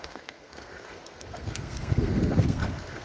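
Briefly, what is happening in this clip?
Wind buffeting a phone's microphone.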